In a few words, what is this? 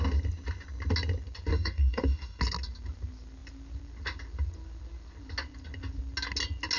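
pit stop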